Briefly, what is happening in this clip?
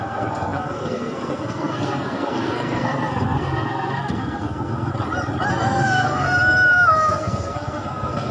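Vehicle engine running and road noise while driving slowly over a rough, potholed dirt road, with scattered knocks and rattles from the bumps.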